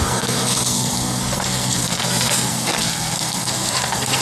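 Campfire embers crackling under a grill of cooking steaks, with sparse irregular pops over a soft hiss.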